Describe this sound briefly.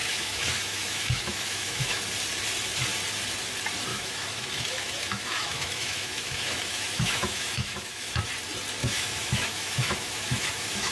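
Fried rice with egg and peas sizzling in a hot wok while a wooden spatula stirs and turns it, with frequent dull knocks of the spatula against the pan.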